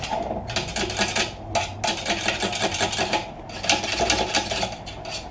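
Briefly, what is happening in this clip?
Metal clinking and rattling as a desktop computer power supply is taken apart: the steel case, the screwdriver and loose screws knock against each other and the bench.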